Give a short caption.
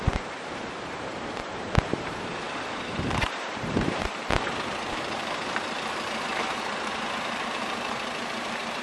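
A small hatchback car's engine running steadily at low speed as the car manoeuvres slowly.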